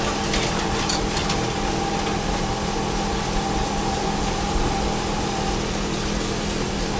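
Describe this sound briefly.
Eggs being stirred in a cast iron skillet with a silicone spatula, which scrapes and taps the pan a few times, over a steady hum.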